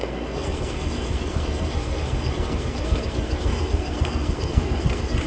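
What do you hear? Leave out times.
Steel blade being honed back and forth on a soft Japanese natural whetstone: faint, continuous rubbing and scraping of steel on stone.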